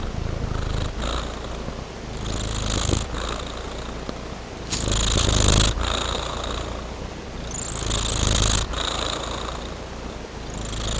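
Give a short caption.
Domestic tabby-and-white cat purring while dozing.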